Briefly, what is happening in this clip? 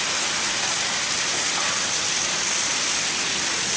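Coal screening plant and belt conveyor running, with small screened coal lumps moving along the belt: a loud, steady rushing noise.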